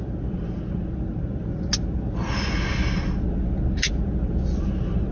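Pena X-Series Bravo liner-lock folding knife being flicked and handled: two sharp clicks about two seconds apart, the second louder, with a brief soft rustle between them, over a steady low hum.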